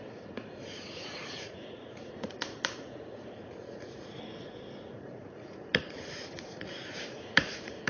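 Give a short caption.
Drawing by hand on paper at a table.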